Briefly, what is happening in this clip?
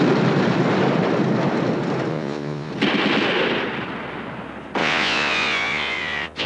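Battle soundtrack of sustained rattling machine-gun and rifle fire, changing abruptly at several edits.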